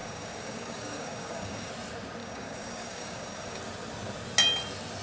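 A metal spatula stirring gravy simmering in a metal kadai, over a steady low hiss. About four and a half seconds in comes a single ringing clink of the spatula against the pan.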